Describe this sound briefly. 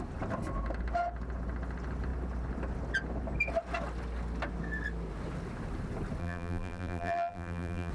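Aluminium motor boat running steadily at speed, its engine and the hull rushing over water and slushy broken ice, with a few sharp knocks along the way.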